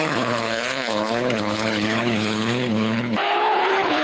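Peugeot 208 rally car's engine revving up and down through a loose-surface corner. About three and a half seconds in, it cuts off abruptly and a rally car's engine is heard instead, its pitch rising steadily as it accelerates from a distance.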